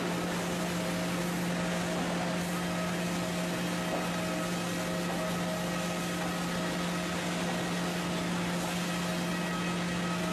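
Sawmill machinery running with a steady low hum and a few fainter steady tones over a mechanical noise, from a lumber stacking line laying sawn boards onto a stack.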